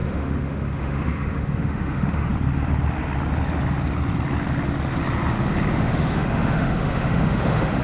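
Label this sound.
helicopter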